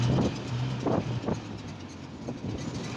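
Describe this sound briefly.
Road traffic heard from inside a moving vehicle: steady engine and road noise, with vehicle horns sounding several times.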